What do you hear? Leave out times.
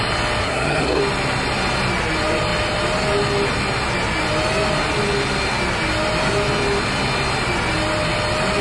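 Self-propelled gantry crane's engine running steadily.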